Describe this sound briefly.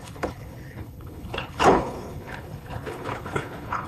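Shallow lake water sloshing and splashing around a wading man's legs as he pries a metal boat lift out of the muck with a steel pipe.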